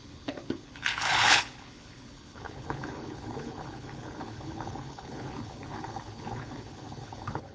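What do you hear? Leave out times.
Korean army stew (budae jjigae) simmering in a frying pan.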